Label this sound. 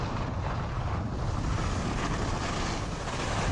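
wind noise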